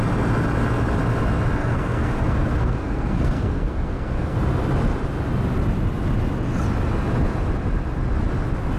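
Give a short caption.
Honda Vario 125 scooter's single-cylinder engine running steadily while the scooter is ridden, heard from on board with its road and air noise.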